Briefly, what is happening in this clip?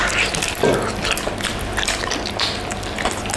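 Close-up eating sounds of two people eating pork leg curry and rice with their hands: wet chewing, lip smacking and biting on meat, with many scattered small clicks over a low steady hum.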